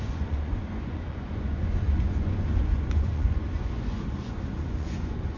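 Steady low rumble of a car heard from inside the cabin: engine and road noise. A few faint clicks come near the middle and near the end.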